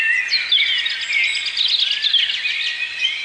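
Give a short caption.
Many small birds chirping: a dense chatter of quick, high, overlapping chirps that carries on throughout, easing briefly a few times.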